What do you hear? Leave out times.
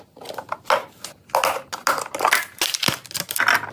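Packaging being handled and unpacked.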